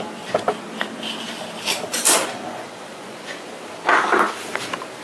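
Scattered sharp knocks and clatters of a wooden rolling pin and other kitchen things being set down and handled on a granite countertop.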